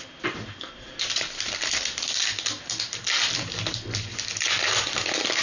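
Crinkling of 2020 Bowman Heritage baseball card pack wrappers: the packs are handled, then one is torn open by hand, in a series of short rustling bursts.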